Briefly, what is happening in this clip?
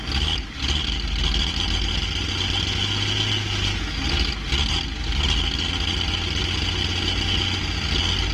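Allis-Chalmers 345's engine running just after a cold start, heard close to its exhaust stack. It runs steadily.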